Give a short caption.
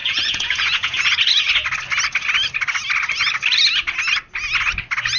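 Yellow-vented bulbuls (trucukan) calling noisily together: a loud, continuous jumble of overlapping chirps and chattering notes from several birds at once.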